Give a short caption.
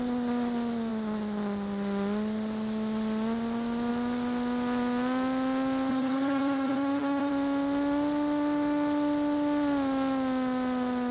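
Motor and propeller of a radio-controlled warbird model, heard from a camera mounted on the plane, droning steadily with a pitch that rises and falls with the throttle.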